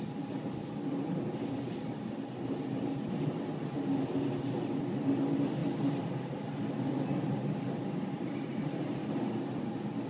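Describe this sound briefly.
Electric commuter train running on the tracks, heard from inside the carriage.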